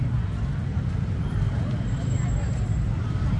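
Street noise: a steady low rumble with faint voices of passers-by.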